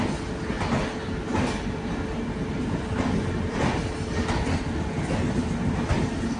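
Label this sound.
train wheels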